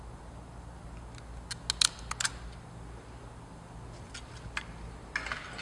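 Surgical skin stapler firing while closing the skin: sharp mechanical clicks, a quick cluster about two seconds in and softer clicks and handling sounds later, over a faint low hum.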